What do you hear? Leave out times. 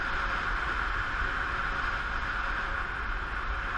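Steady rush of wind on the microphone and tyre noise from a bicycle riding fast on an asphalt road, with a deep rumble underneath.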